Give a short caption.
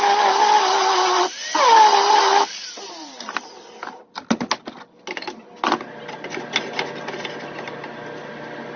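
Angle grinder grinding bevels into a rebar steel knife blade clamped in a vise. Its whine sags in pitch each time the wheel bites into the steel and recovers when it eases off.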